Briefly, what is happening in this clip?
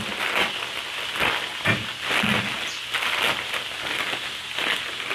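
Black plastic courier mailer bag crinkling and crackling as hands pull it open.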